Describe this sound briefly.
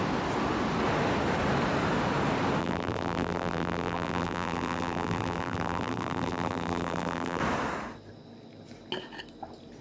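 Street ambience beside a busy road.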